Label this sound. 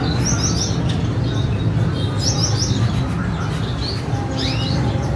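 finch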